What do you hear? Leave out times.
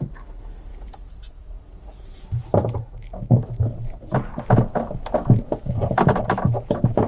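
Hand screwdriver and hands working on a refrigerator's inner back panel as its screws go in: clicks, scraping and knocks.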